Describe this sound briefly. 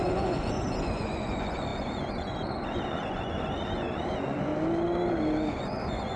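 Side-by-side UTV engine running under a steady rush of wind and tyre noise, its pitch rising and falling several times as it revs up and eases off.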